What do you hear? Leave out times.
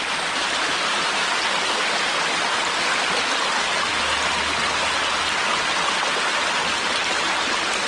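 Shallow creek water rushing and splashing over rocks in a stony streambed, a steady rush without a break.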